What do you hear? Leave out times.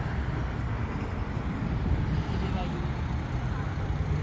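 Steady road traffic noise, with a bus's engine running among the passing vehicles.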